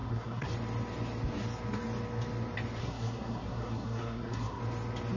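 Steady low hum of a small room, with a few faint ticks.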